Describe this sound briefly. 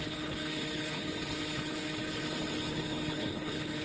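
Onboard sound of a radio-controlled FPV airplane's motor and propeller running at a steady pitch, close to the microphone, with air rushing past.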